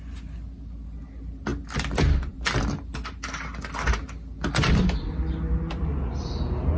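Front door deadbolt and lever handle clicking and clunking as the lock is turned, with a louder clunk about five seconds in as the door is pulled open. A steady outdoor hum comes in once the door is open.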